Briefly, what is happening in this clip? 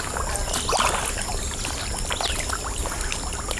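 Water splashing as pangasius catfish rise to take floating feed pellets at the surface of a cement fish tank: scattered irregular splashes.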